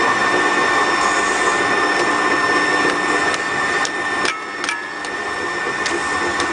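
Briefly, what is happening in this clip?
Electric winch running steadily, its motor and gear drive giving a constant whine as the drum winds on steel wire rope.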